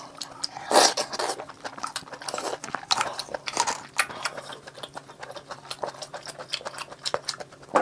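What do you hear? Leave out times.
Close-miked eating sounds: wet chewing and slurping of spicy sea snail meat.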